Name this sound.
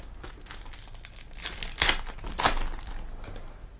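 foil wrapper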